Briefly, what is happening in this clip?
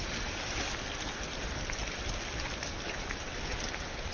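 Shallow canyon creek trickling over gravel and rocks, a steady hiss.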